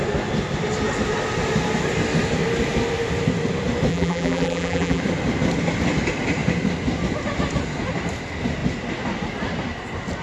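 JR electric commuter train pulling out and running past close by on the next track: steady wheel rumble with a faint motor tone. The sound cuts off suddenly near the end.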